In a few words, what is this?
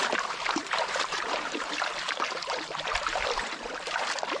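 water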